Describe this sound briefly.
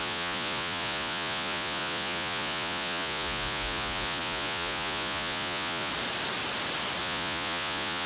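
Water pouring over an overflowing concrete dam spillway and cascading down rock steps into the pool: a steady, even rush of falling water.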